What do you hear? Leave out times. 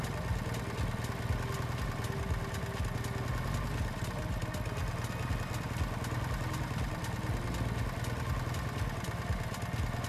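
Motorbike engine running steadily at an even speed, with a low rumble underneath.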